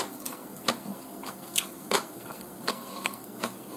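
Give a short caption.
Eating at the table: chopsticks clicking and tapping against the plate and rice bowl while picking apart grilled flounder and rice, with chewing, over a steady low room hum.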